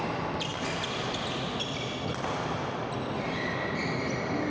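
Badminton rackets hitting a shuttlecock a few times in sharp cracks during a doubles rally, with court shoes squeaking on the floor near the end, in a large echoing sports hall.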